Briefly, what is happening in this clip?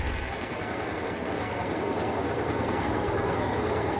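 Small engine of a water pump running with a low, rapid chugging beat as water gushes from its outlet pipe.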